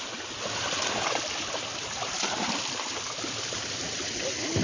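Steady rush and splashing of water as a net full of live catfish is tipped into shallow lake water, the fish splashing at the surface, with a couple of sharper splashes about one and two and a half seconds in.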